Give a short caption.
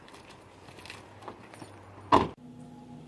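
A few light knocks and rattles.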